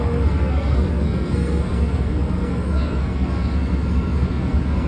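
Steady low rumble of a vehicle engine in street traffic, with a faint high tone that fades out about half a second in.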